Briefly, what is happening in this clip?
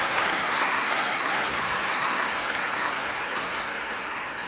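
Large arena crowd applauding.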